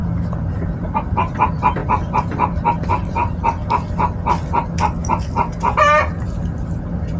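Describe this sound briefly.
Backyard hens clucking in quick runs of clucks.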